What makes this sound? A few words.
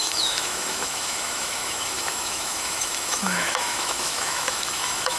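outdoor ambience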